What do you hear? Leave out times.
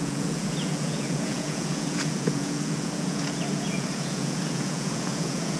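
Steady outdoor background noise with a low hum, and a few faint short chirps.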